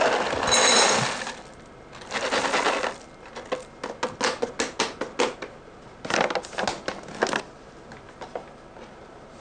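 Chocolate pieces poured from a bag into a bowl on a kitchen scale: the packaging rustles, then comes a quick run of small clicks as the pieces drop into the bowl, twice.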